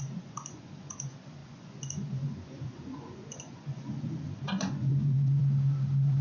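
Computer mouse clicks: several light clicks in the first few seconds and a sharper one near the middle. Beneath them runs a low hum that grows louder for the last second and a half.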